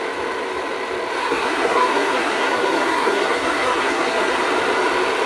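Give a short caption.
Chaoba 2000 W hair dryer running.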